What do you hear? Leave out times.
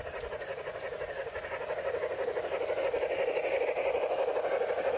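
G-scale (LGB) model train running past: the locomotive's motor and gears humming and the wheels rolling and clattering on the track.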